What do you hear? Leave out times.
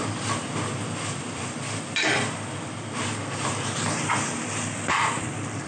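A steel ladle scrapes and clinks irregularly against an aluminium pot while stirring chilli powder through amaranth leaves frying in oil, with a light sizzle underneath.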